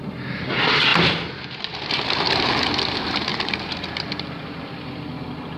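Flock of racing pigeons released from a truck's cages taking off: a loud rush about a second in, then a clatter of many wings beating for a couple of seconds that fades as the birds fly off, over a steady low engine hum.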